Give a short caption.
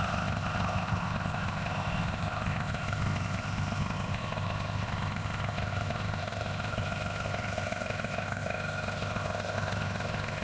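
Small engine of a walk-behind rotary tiller (patpat) running steadily under load as it tills the soil, its pitch wavering slightly.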